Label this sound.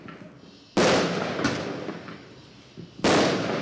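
fireworks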